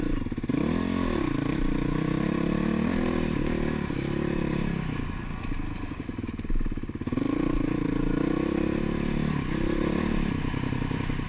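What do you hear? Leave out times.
Dirt bike engine revving up and down over and over as the bike is ridden along a rough trail, with occasional knocks.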